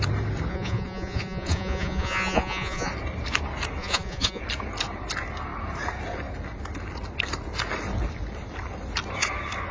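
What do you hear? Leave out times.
Close-miked eating sounds: wet chewing and lip-smacking on braised lamb leg meat, with many short sharp mouth clicks.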